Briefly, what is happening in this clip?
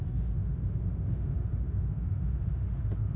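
Low, steady rumble of a small VW Saveiro 1.6 pickup's engine and tyres on the road, heard from inside its cabin while driving.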